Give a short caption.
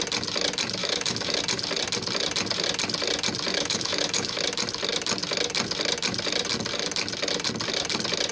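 Singer 29K-71 sewing machine, unrestored but sewing well, stitching through a thick sheet with a fast, even clatter of needle and feed.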